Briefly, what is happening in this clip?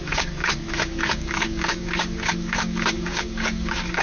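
Tarot deck being shuffled in the hands.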